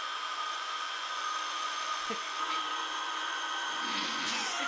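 Electric air pump whirring steadily as it inflates a large vinyl snow tube, with a steady high whine; a lower hum joins in for a while partway through.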